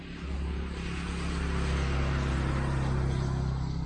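A motor vehicle passing close by: engine hum and tyre noise swell to a peak about halfway through, then begin to fade.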